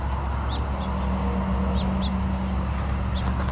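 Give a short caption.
Steady low electric hum of the blower fan that keeps a large inflatable yard figure standing, with a few faint, short bird chirps over it.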